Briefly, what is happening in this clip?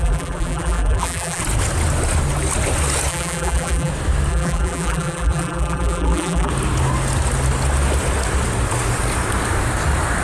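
Rushing, choppy river water around a kayak, with a steady low wind rumble on the microphone and a few faint clicks.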